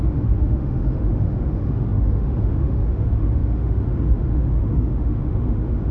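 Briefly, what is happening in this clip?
Steady road and engine noise inside a car's cabin while driving on a highway: an even low rumble with no sudden sounds.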